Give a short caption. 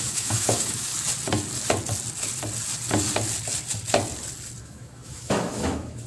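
A hand in a thin plastic glove rubbing salt into a raw butterflied milkfish on a plate.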